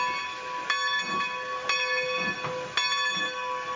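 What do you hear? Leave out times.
Bell of Baldwin 2-10-0 Decapod steam locomotive No. 90 ringing steadily, struck again and again at an even pace, over a hiss of steam, as the locomotive gets ready to start.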